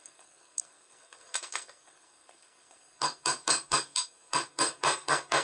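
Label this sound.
tapping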